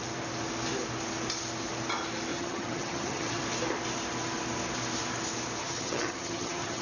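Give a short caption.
A metal spoon clinking and scraping in a stainless sauté pan as sautéed vegetables are spooned out onto a plate, with sharp clicks now and then. Underneath runs a steady kitchen noise with a low hum and some frying, which drops out suddenly for a moment a few times.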